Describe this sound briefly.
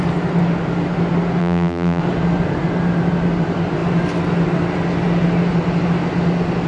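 A steady low mechanical drone with a constant hum, unchanging throughout.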